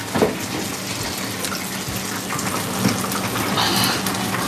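Battered fish deep-frying in a pot of hot oil: a steady sizzle, with a couple of light clicks about half a second and three seconds in.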